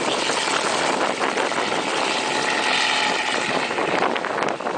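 Light helicopter's rotor and engine running loud and close as it lifts off low and flies away, the rotor beating rapidly. The sound dips slightly near the end.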